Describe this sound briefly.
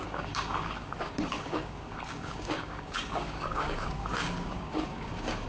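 A person chewing and biting into crunchy food, papaya salad with mixed seafood, with irregular wet crunches and clicks throughout and a few louder crunches scattered through.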